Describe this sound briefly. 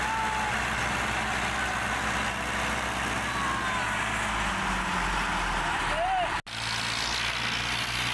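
Two Massey Ferguson tractors, a 135 and a 240, straining against each other on a tow chain in a tug-of-war, their diesel engines working hard under heavy load in a steady drone.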